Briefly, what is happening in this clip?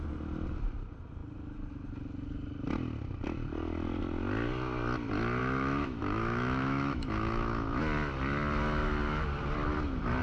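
Off-road trail motorcycle engine revving hard, its pitch climbing and dropping again and again as the throttle is worked, with scattered clattering knocks from the bike over rough ground.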